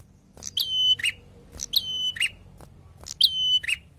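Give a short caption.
Caged prenjak calling over and over.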